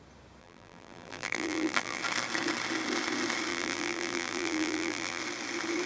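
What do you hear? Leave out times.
Flux-core wire-feed arc welding on steel square tubing with a 90-amp Harbor Freight flux welder.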